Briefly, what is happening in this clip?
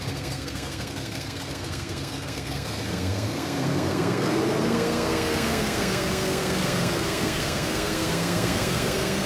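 434 cubic inch Ford FE stroker V8 crate engine running on an engine dyno.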